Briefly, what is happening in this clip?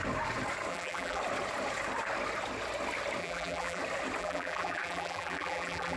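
Water trickling and splashing steadily into a fish tank.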